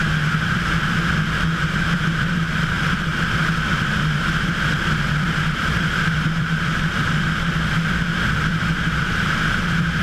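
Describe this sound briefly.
Cessna 185 floatplane's flat-six piston engine and propeller droning steadily in flight, heard from outside under the wing with wind rushing over the microphone.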